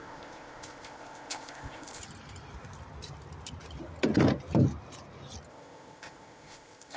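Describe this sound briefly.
Pickup truck's driver door unlatched and opened.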